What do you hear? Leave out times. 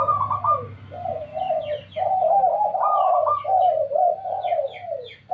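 Spotted doves cooing over and over, their phrases overlapping almost without pause.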